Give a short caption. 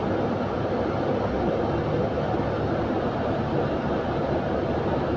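A bus engine runs steadily at low speed.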